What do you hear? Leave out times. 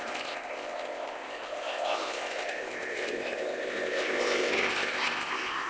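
3D-printed On30 model diesel locomotive running along a curved track, its drive and wheels making a steady mechanical whirring hum.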